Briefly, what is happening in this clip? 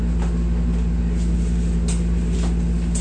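A steady low hum.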